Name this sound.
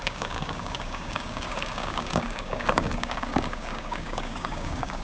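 car horn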